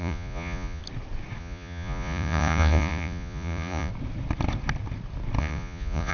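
Spinning rod and reel being cast and handled. A rush of noise about two and a half seconds in comes as the rod swings through the cast, followed by scattered sharp clicks and knocks from the reel, with a quick run of clicks near the end.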